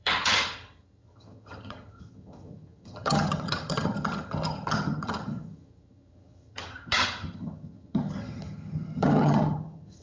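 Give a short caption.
A threaded steel rod carrying plastic saucers knocking and scraping against a pressure washer's plastic handle frame as it is slid out: a series of separate thunks.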